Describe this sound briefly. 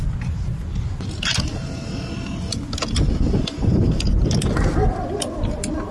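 Scattered clicks and knocks from hands working around the open doors of a Volkswagen Touareg: the doors, rubber seals and trim being touched and moved, with low handling rumble in between.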